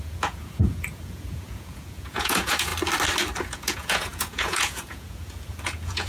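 Plastic snack bag crinkling and rustling as fingers work at it, a dense crackly patch lasting a couple of seconds from about two seconds in, with a few scattered clicks before and after and a soft thump about half a second in.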